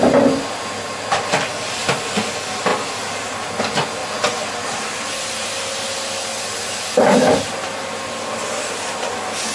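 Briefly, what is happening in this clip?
Canister vacuum cleaner running with a steady hiss as its floor nozzle is pushed back and forth over a rug and floor. Its run is broken by frequent short knocks and three louder bumps.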